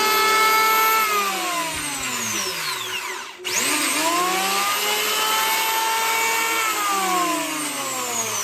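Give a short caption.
Stanley electric hand planer running free with no wood under it, tested just after reassembly.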